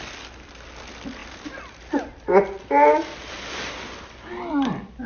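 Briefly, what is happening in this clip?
A woman gagging and retching.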